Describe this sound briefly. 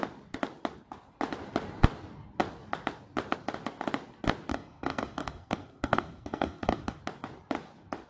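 Fireworks display.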